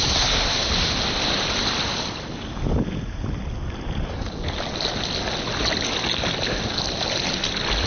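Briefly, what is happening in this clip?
Ocean surf rushing and splashing around a camera at water level, with wind buffeting the microphone. The rush changes character abruptly several times as the camera passes through whitewater and spray.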